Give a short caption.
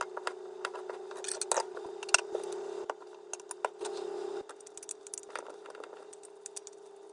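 Kitchen knife chopping boiled egg on a wooden cutting board.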